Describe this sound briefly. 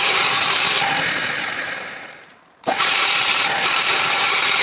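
Wood lathe running with a turning chisel cutting the spinning wood.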